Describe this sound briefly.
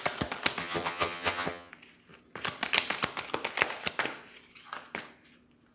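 A deck of tarot cards being shuffled by hand.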